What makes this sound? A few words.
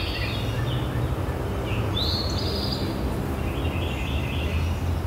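songbird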